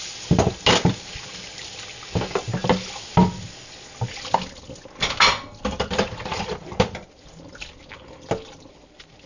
doing the dishes
Hand-washing the dishes in a stainless-steel sink
Recorded with zoom H4N . Unprocessed